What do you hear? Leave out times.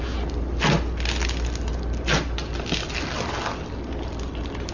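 Hands squeezing and kneading thick, bubbly sugar-scrub slime in plastic tubs, giving irregular crackles and pops, with a steady low hum underneath.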